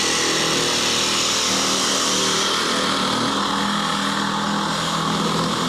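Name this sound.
reciprocating saw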